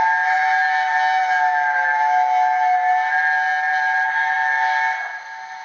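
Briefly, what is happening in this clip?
The sampled chime whistle of an LNER A4 Pacific, played through the small speaker of a Zimo sound decoder in an OO gauge model locomotive. It is the decoder's playable whistle.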